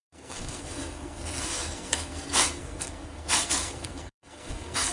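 Steel spoon stirring noodles in a steel pot of boiling water, scraping and clinking against the pot in several short strokes over a steady low hum.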